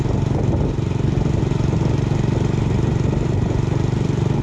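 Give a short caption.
Motorbike engine running steadily while riding along a road, with heavy wind rushing over the microphone.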